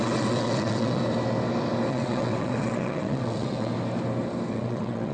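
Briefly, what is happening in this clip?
Bush Caddy R-80 floatplane's 80 hp Rotax 912 four-cylinder engine and three-blade Warp Drive propeller at high power during a takeoff run on the water.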